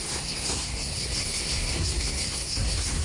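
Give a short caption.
Insects chirping steadily in a field, a fast even high pulsing.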